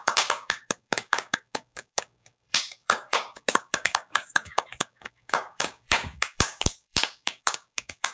Sound effects > Human sounds and actions
Clapping (2 people) Original
clapping-sounds, clappingsounds, clapping, claps, clap, hand-clapping, applause